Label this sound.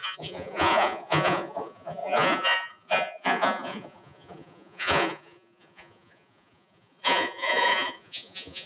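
faucet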